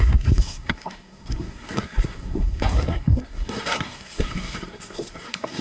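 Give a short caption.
Irregular knocks, clicks and low thumps of gear being handled on a small fishing boat.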